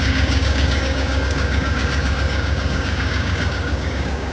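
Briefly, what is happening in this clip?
GE P40DC diesel locomotive pulling a Shore Line East passenger train away from the station.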